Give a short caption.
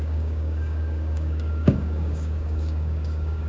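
Steady low hum.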